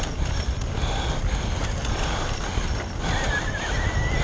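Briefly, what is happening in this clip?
Downhill e-bike descending a rough dirt trail at speed: heavy wind rumble on the helmet camera's microphone, tyres on loose dirt and the bike rattling over bumps with sharp knocks.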